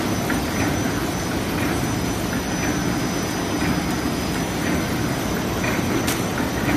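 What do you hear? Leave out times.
Fully automatic chocolate bar packing line running: the steady mechanical whir and clatter of the horizontal flow-wrapping machine and its conveyors, with a few faint ticks scattered through it.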